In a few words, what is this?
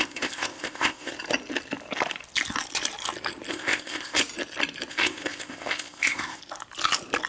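chewing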